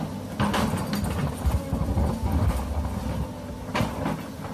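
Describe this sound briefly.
Small electric gear motors of a toy excavator whirring as its arm and bucket move, with plastic gears rattling and repeated sharp clicks and knocks.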